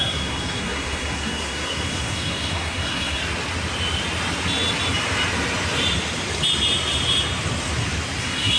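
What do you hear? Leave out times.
Steady road traffic rumble with several short vehicle horn toots.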